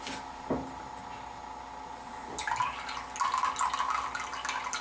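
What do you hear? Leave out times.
Water dripping and splashing in a filled bathroom sink as a small tin pop-pop boat is handled in it, with a few light clicks and knocks.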